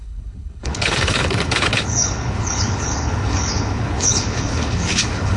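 Outdoor ambience of small birds chirping: a run of short, high, falling chirps repeated every half second or so, over a steady background noise. A cluster of clicks and knocks comes about half a second in, with a few more later.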